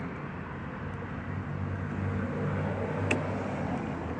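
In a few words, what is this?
vehicle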